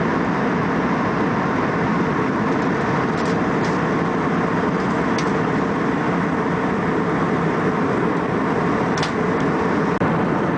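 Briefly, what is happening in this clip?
Steady rushing cabin noise inside a jet airliner in cruise, from the engines and the airflow over the fuselage, heard from a window seat, with a few faint ticks.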